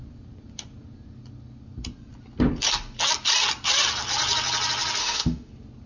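Hand tools and small metal parts being handled on an RC truck's rear axle hub: a few faint ticks, a sharp knock about two and a half seconds in, some short scrapes, then a steady rasping noise for about a second and a half that stops suddenly.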